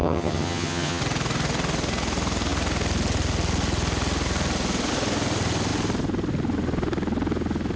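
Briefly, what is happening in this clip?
Bell Boeing V-22 Osprey tiltrotor flying and hovering.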